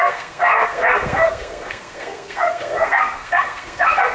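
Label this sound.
dog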